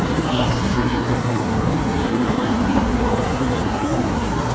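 Steady outdoor background rumble with no clear events, heaviest at the low end, with a faint low hum in the middle.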